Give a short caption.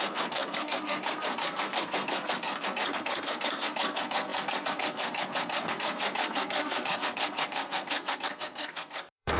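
A small electric motor running a toy chaff cutter by belt, with a rapid, even clicking from the cutter's mechanism as it chops grass stalks.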